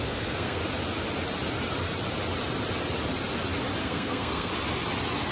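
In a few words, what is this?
waterfall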